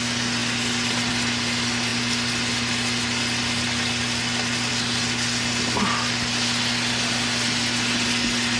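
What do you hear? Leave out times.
Mixed vegetables sizzling steadily in coconut oil in a hot electric wok, an even hiss with a steady low hum under it.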